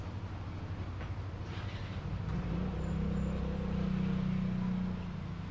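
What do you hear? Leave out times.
Steady low rumble of vehicle noise.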